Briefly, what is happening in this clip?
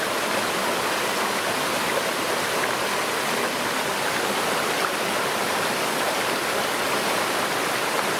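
Small waterfalls and a shallow, rocky forest stream: a steady rush and splash of running water.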